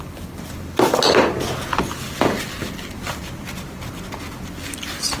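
Painting tools handled on a table: a brief clatter of sharp knocks about a second in, then a few light taps as colour is lifted off the wet paper with a crumpled tissue.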